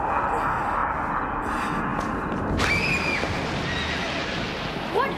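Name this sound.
horse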